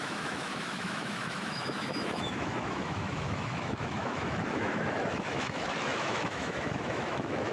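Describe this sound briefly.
Steady rush of wind on the microphone from a motorcycle riding at road speed, with the TVS Apache RTR 160's engine and tyre noise running underneath.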